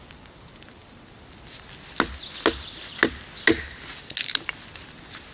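Knife blade being struck down into a flat wooden blank on a log, wood knocking as the blade is driven in to cut a notch in a carved cooking utensil. Four sharp knocks about half a second apart come about one and a half seconds in, then a quick run of three lighter ones.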